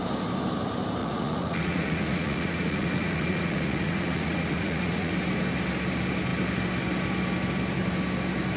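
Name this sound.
fire engine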